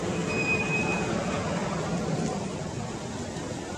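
Steady outdoor background noise, with a brief thin high tone about half a second in.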